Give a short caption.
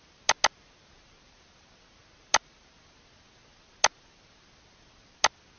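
Computer mouse button clicking.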